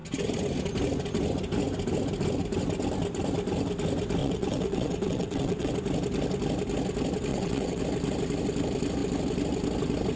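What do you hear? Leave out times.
A Mitsubishi A6M Zero fighter's radial engine running at low taxiing power, its propeller turning, with a steady, throbbing rumble.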